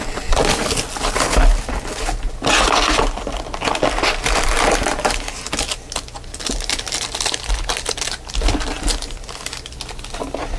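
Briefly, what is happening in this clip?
Plastic wrapping and foil trading-card packs crinkling and tearing in irregular rustles as a hobby box is opened and its packs handled.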